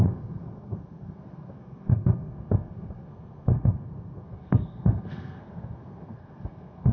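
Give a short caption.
Aerial firework shells bursting.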